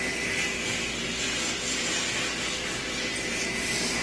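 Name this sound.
machine noise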